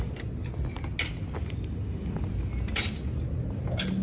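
A few sharp metal clinks, three louder ones spaced about a second and a half apart, from wheel hardware and tools being handled on a golf cart.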